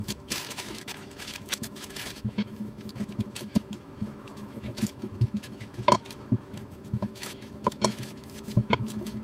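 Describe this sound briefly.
Wooden rolling pin rolling out soft cookie dough on parchment paper, with scattered light clicks and knocks.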